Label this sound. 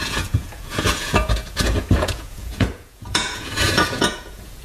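metal parts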